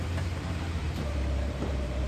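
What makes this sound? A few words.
car engine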